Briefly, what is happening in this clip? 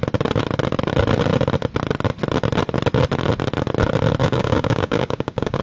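Daytime fireworks barrage: a dense, continuous run of rapid bangs and crackles from bursting smoke shells, merging into a steady rumble and swelling just before it stops.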